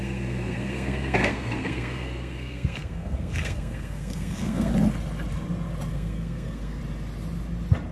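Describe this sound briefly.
Heavy diesel engine of an excavator running with a steady low drone.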